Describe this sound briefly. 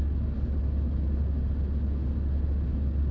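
Steady low rumble of a car cruising on a motorway, heard from inside the cabin: tyre and engine noise at an unchanging speed.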